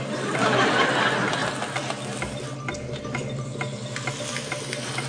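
Food sizzling on a hot electric flat griddle. The sizzle swells louder about half a second in, then settles into a steady fry with scattered light clicks.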